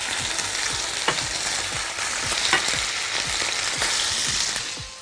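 Hot vegetable oil sizzling steadily in a frying pan as pieces of testicle are laid into it one by one, with a few small clicks. The sizzle dies down near the end.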